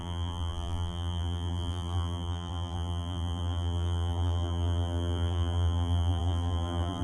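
Steady rain falling, with a continuous high, even drone of cicadas and a low rumble underneath.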